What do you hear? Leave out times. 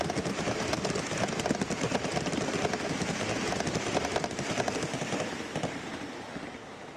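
Gauge 1 live-steam model train, a rebuilt Merchant Navy locomotive with a rake of coaches, running past.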